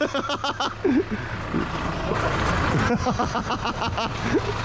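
Farm tractor's diesel engine running steadily, with men's voices calling out indistinctly over it.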